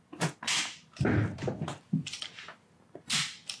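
Chiropractic work on the upper back and side of the neck, giving about five short, sharp snaps. The loudest comes about a second in and another shortly before the end.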